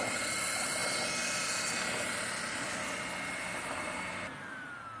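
Oscillating spindle sander running, its abrasive drum sanding the inner running surface of a rotary-engine rotor housing, with a steady whine. About four and a half seconds in it is switched off and the whine falls steadily in pitch as the motor spins down.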